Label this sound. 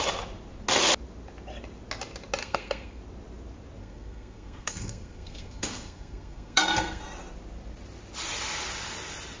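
hand blender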